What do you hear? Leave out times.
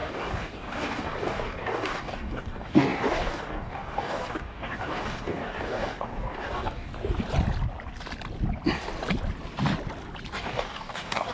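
Irregular splashing and sloshing of shallow river water.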